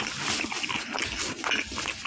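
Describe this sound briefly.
Close-miked eating of fried chicken.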